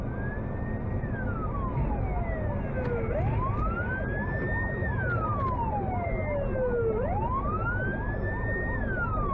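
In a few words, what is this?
siren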